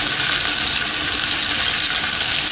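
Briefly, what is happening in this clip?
Hot oil sizzling and crackling steadily around pieces of sea bream frying in a pan.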